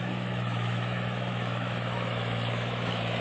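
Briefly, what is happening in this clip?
Tractor engine running steadily with a low, even hum.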